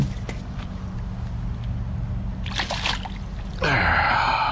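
Water splashing as a largemouth bass is grabbed and lifted out of the shallows at the bank, a short splash just before three seconds in and a louder, longer one near the end, over a steady low hum.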